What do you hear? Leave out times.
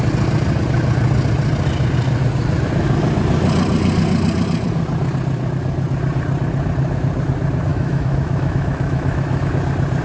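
GE CC203 diesel-electric locomotive's V8 diesel engine running hard under load as the train climbs a mountain grade.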